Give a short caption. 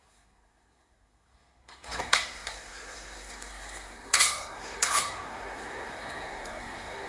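Two metal spatulas chopping and scraping on the steel cold plate of an ice cream roll machine, working jelly drink into the cream base.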